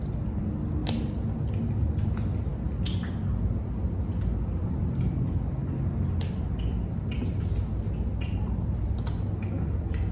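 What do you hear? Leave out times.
Seafood shells, king crab legs and shrimp, being cracked, snipped and peeled by hand.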